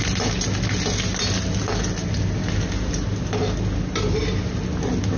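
Dried red chillies frying in a little sesame oil in a pan, sizzling as they are stirred. A spatula scrapes and clicks against the pan, most often in the first two seconds.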